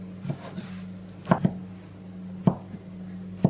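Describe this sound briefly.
Kitchen knife chopping through ham slices onto a wooden cutting board.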